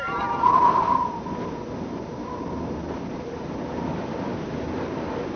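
A steady rushing noise with a faint steady tone in it. It opens with a few quick falling whistle-like glides.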